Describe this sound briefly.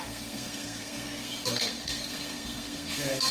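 A metal spoon scooping cherries from a stainless bowl and tipping them into a frying pan of melting sugar: three spoonfuls, each marked by a sharp metal clink, over a soft steady sizzle from the pan.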